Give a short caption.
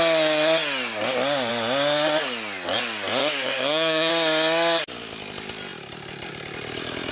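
Two-stroke Husqvarna chainsaw with an X-Cut chain cutting oak slab wood.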